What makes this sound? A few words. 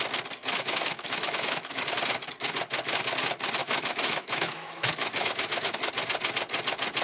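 typewriter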